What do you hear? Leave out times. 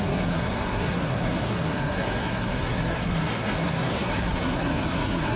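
Large diesel engines of a Volvo EC950E excavator and an XCMG XDE150 mining dump truck running steadily while the excavator loads the truck, a constant low drone.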